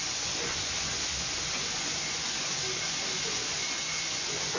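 Steady hiss of escaping steam from a Baldwin 2-8-2 steam locomotive standing in steam.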